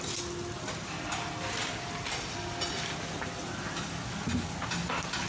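Banana fritters deep-frying in a wok of hot oil: a steady sizzle with scattered sharp clicks and pops.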